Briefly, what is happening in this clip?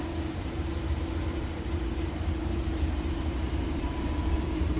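DAF CF truck's diesel engine idling steadily, heard from inside the cab as a low, even hum.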